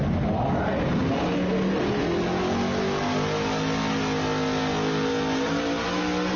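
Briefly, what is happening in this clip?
Pulling truck's engine at full throttle, hauling a weight-transfer sled over dirt.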